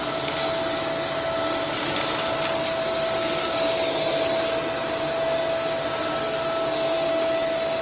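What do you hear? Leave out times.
Shark upright vacuum cleaner running steadily with a constant motor whine as it is pushed over a bare concrete floor. Occasional brief clicks come through as grit is sucked up.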